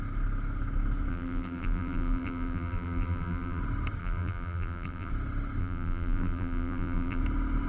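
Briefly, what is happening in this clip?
BMW R1150GS Adventure's flat-twin boxer engine running on a gravel track. Its pitch dips and rises a few times as the throttle is rolled off and on, with small stones ticking against the bike.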